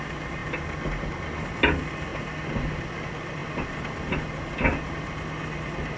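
A female Dungeness crab moving about on the wire mesh of a crab pot underwater: a few sharp clicks and knocks, the loudest about two seconds in and just before five seconds, over a steady low underwater hum.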